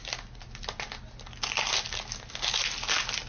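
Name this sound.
plastic wrapper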